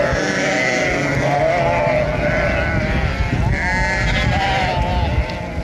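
A flock of sheep, with some goats among them, bleating continuously, many calls overlapping, over a low rumble.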